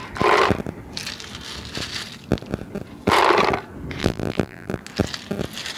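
Small stone pieces dropped by hand into a plastic bucket, clattering in two loud handfuls about half a second and three seconds in, with sharper single clicks of stones knocking together as more are picked from the pile. The stones are being laid as a drainage layer at the bottom of the bucket.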